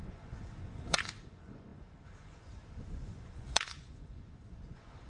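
Baseball bat hitting baseballs in batting practice: two sharp cracks of contact, about two and a half seconds apart, over a low background rumble.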